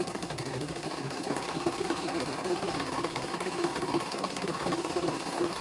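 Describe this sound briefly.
CNY E900 computerised embroidery machine stitching a design: a steady, fast needle-and-motor hum with a higher whine on top.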